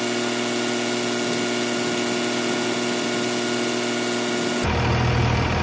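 Chevrolet Impala's starter motor whining steadily without any cranking rhythm: the engine, thought to be locked up, does not turn over, and the starter is overheating. The whine cuts off suddenly about four and a half seconds in, and a louder low rumble follows.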